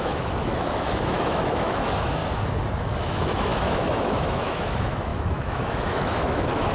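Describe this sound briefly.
Small sea waves breaking and washing up a sandy shore.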